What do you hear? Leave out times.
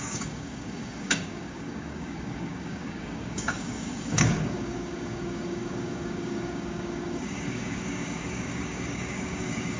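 Ultra Optics lens hard-coating machine running.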